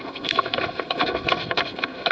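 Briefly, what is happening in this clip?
A mountain bike rattling over a rough dirt cart track: a constant stream of irregular clicks and knocks from the bike and its handlebar-mounted camera jolting over the ruts.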